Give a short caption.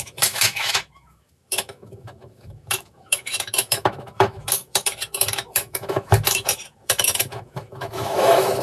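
Irregular metallic clicks, knocks and scrapes of a socket and hex key being turned and repositioned against a cast-aluminium throttle body, as a makeshift puller draws out a throttle shaft bearing.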